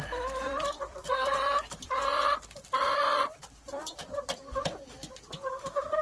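Domestic hens clucking and calling, with several drawn-out calls in the middle that are the loudest part.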